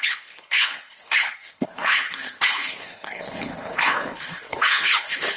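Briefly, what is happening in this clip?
An English bulldog mother and her puppy play-fighting, with irregular growls and short barks coming in bursts and brief pauses between them.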